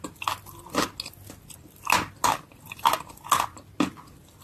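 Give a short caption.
Close-miked biting and chewing of wet grey Turkestan clay paste.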